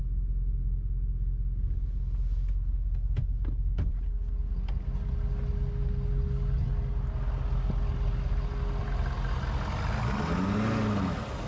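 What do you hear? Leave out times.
A 2011 Ford F350's 6.7 L Power Stroke V8 turbo-diesel running at idle with a steady low hum.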